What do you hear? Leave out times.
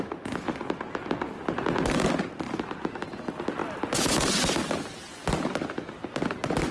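A dense barrage of fireworks, with rockets bursting and firecrackers banging and crackling one on top of another.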